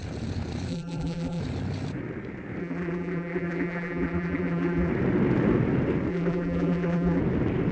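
Douglas DC-6 airliner's four radial piston engines and propellers droning as the plane passes low. A quieter low hum gives way suddenly about one and a half seconds in to the aircraft noise, which grows louder over the next few seconds and then holds.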